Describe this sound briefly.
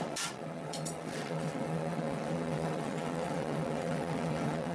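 Steady mechanical hum.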